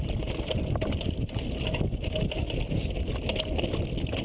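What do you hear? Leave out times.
Wind rushing over the microphone of a bike-mounted action camera, with the steady rumble and rattle of a mountain bike riding down a rocky dirt trail.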